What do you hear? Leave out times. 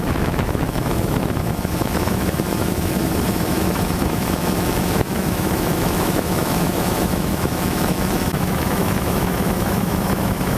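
Quadcopter drone's motors and propellers humming steadily, mixed with wind on the microphone.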